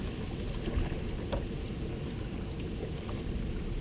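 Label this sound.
canoe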